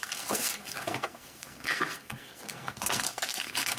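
Hands handling and opening a plastic blind-bag toy pack: scattered plastic clicks and rustles, turning into a denser run of crackling and clicking about three seconds in as the plastic bar-shaped case is pried apart.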